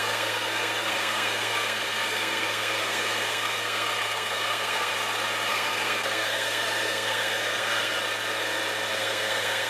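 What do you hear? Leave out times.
A small electric power tool's motor running steadily with a continuous whir.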